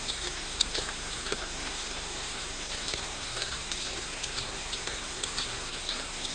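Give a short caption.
Male lion lapping water at a waterhole.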